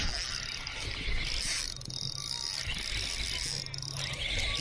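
Daiwa Saltist 2500 spinning reel being wound to retrieve a lure, a steady mechanical whirring of the rotor and gears. There is a louder knock right at the start and another brief burst a little before two seconds in.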